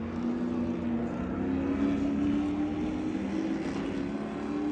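Stadium trucks' engines running at race speed: a loud, steady engine drone that rises slowly in pitch.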